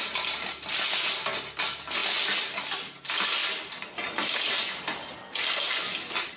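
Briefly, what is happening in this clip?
Manual chain hoist (chain block) being hauled hand over hand.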